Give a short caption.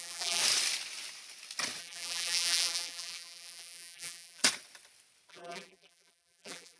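Oil palm fronds being cut with a long-pole harvesting sickle.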